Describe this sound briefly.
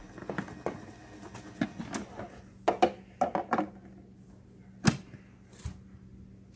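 Plastic clicks and knocks of a toddler handling a toy microwave, pressing its buttons and working its door.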